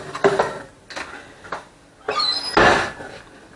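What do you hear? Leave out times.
Metal roasting dish and oven rack clattering and scraping as the dish goes into the oven.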